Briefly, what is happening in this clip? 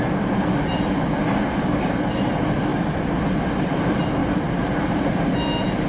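Passenger train car running at speed, heard from inside: a steady rumble from the wheels and running gear, with short high chirps coming and going.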